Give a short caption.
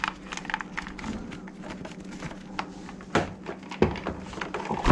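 Metal tools and pipe fittings clinking and clattering as they are handled and set down, with irregular knocks throughout over a faint steady hum.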